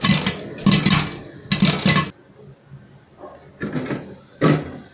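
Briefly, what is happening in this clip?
Popcorn kernels popping in a hot pan under a glass lid: a rapid run of sharp pops over a steady sizzle of hot oil.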